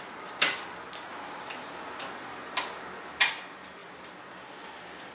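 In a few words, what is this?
screwdriver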